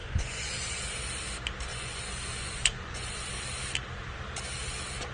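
Air blown by mouth into a Kohler XT675 carburetor's fuel inlet, hissing through in several puffs that break off while the float is worked up and down, with a few light clicks. This tests the float needle valve: the air flow should stop when the float lifts the needle into its seat.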